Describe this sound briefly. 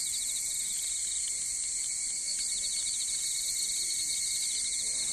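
Evening insect chorus: crickets chirping steadily in a dense, fast trill.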